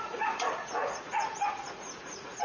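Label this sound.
dog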